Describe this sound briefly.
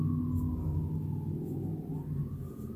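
A siren wailing.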